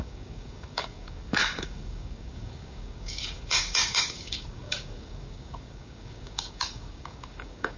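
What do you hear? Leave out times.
Sharp plastic clicks and snaps from small plastic containers being handled and opened.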